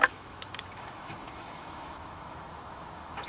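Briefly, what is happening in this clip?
Clean water pouring from a plastic jerrycan into the fill opening of a Lifesaver Cube water purifier, a steady trickle filling the container to prime its filter cartridge.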